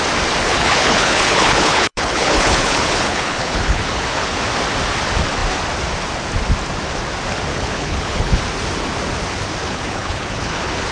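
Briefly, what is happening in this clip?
Waves and surf breaking, with wind rushing over the microphone in a steady, dense wash of water noise.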